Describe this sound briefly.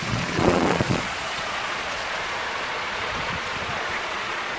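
Small boulder waterfall spilling into a pool: a steady rushing, splashing hiss of falling water.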